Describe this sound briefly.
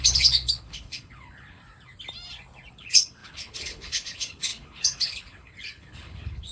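Lovebirds chirping: many short, shrill chirps, some in quick runs, scattered throughout.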